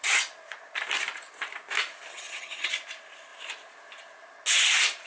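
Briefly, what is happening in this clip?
A freshly sharpened Zwilling kitchen knife slices through a glossy catalogue page in a paper-cutting test of its edge.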